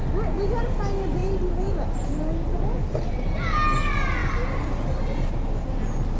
Peachtree Dunwoody Rd, Atlanta, GA, USA - Little Nancy Creek Park
In front of the Little Nancy Creek Park play area. The parking lot is behind the recorder and children are heard playing at the playground. A louder group of children is heard along the park path to the left and in front of the recorder. Adults are heard talking amongst themselves. Leaves blow across the ground in the wind. Minor EQ was used to cut out a little bit of the traffic rumble.
[Tascam Dr-100mkiii & Primo Em272 omni mics]